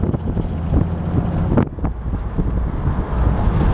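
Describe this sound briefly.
4.3-litre V6 with dual exhaust in a 1931 Ford Model A coupe, heard from inside the cabin while driving, with wind noise.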